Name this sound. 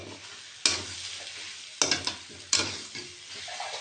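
stirring spatula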